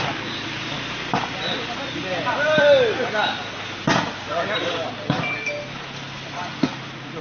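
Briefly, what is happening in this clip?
Volleyball rally.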